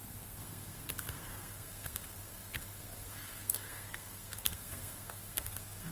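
A few scattered light clicks and taps at a computer, about one a second, over a faint steady low hum.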